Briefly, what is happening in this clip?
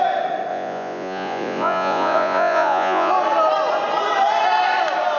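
Raised voices shouting and calling out, overlapping and echoing in a large gym hall.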